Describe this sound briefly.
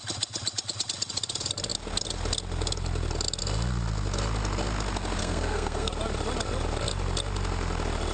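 Paramotor engine running just after being started.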